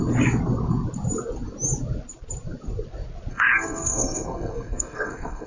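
Carom billiard balls rolling over the cloth and rebounding off the cushions during a three-cushion shot. There are light ticks throughout and one sharp click a little past halfway, as the cue ball strikes the red ball to complete the point.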